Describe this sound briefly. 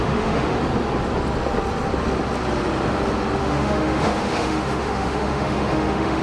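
Shantui DH17 crawler bulldozer's diesel engine working steadily, its pitch rising and falling as the blade pushes soil under load.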